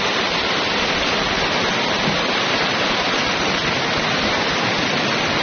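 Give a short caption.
Steady rain falling on corrugated metal roofs, an even, unbroken hiss.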